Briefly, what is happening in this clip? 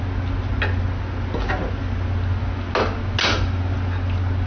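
Wooden spatula knocking and scraping against a stainless steel pot as chicken feet in thick sauce are stirred: scattered light clicks.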